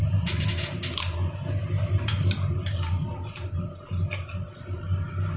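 Close-up eating sounds: chewing a dumpling, with sharp clicks of chopsticks against a ceramic bowl, the densest run about half a second in. A low steady hum lies underneath.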